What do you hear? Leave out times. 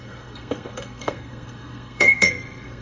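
Metal spoon stirring coffee in a mug, clinking against the sides: several light clinks.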